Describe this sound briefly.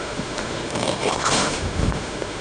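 A large broad-bladed knife slicing the spiky green skin off a tender jackfruit: a few short rasping cuts, with sharp clicks in between.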